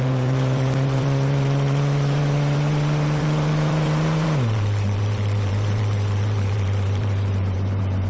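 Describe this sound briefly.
1965 Chevrolet Corvair's air-cooled flat-six engine and exhaust pulling uphill under load, recorded close to the tailpipe.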